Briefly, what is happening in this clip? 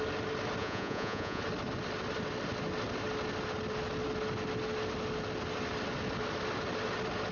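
Zetor 7745 tractor's four-cylinder diesel engine running steadily at constant revs, heard from the driver's seat, with a strong steady drone.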